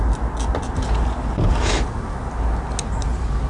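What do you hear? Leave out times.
Small clicks and scrapes of a screwdriver and self-tapping screws in a plastic car door-mirror housing as the screws are driven in.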